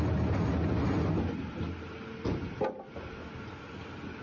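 Wood-peeling workshop machinery running loudly, then dying down after about a second and a half. Two sharp wooden knocks follow, about half a second apart, like peeled log cores being knocked against each other.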